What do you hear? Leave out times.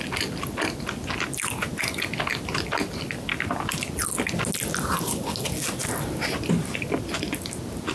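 Close-miked biting and chewing of a crème brûlée doughnut's chewy, moist dough, with irregular sharp crackles and wet mouth clicks.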